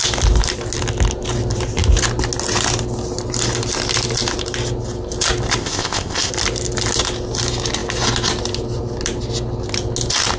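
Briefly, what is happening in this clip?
Foil wrapper of a trading card pack being crinkled and torn open by hand, in irregular crackling bursts with brief pauses between.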